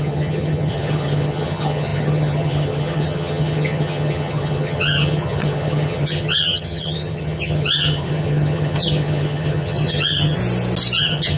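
Pacific parrotlet giving a rapid, irregular series of short, harsh squawks that drop in pitch, starting about four and a half seconds in and coming thick and fast in the second half: an agitated bird threatening a finger. A steady low hum runs underneath.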